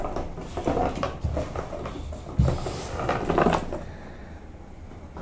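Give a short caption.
A plastic toy truck being handled and pushed, with scattered knocks and clatters from the truck and the plastic rings and balls it carries.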